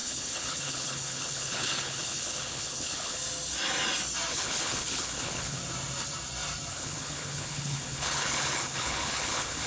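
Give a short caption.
Electric stick welding of a motorcycle exhaust joint: the arc at the electrode tip sizzles steadily. It breaks off and restarts a few times.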